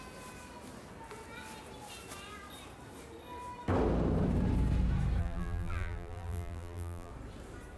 Soundscapes > Urban
Hie Shrine,Shichi-Go-San,Tsuri Taiko (RAW)
Late November of 2024, the visit of Hie Shrine in Tokyo. It's a great time cuz I saw the shrine hold the Shichi-go-san and a Japanese wedding at the same time. The recording carried a lot children sound : ) It's noisy but HAPPY.
japan, drum, ambiance, traditional, shrine, asia, background-sound, field-recording, ambience, soundscape, temple, background, cityscape, ambient, oriental, cinematic, tokyo, taiko